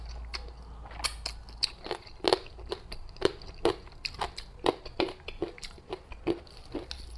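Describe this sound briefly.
Close-miked eating of thick, saucy Nanchang mixed rice noodles: slurping and chewing.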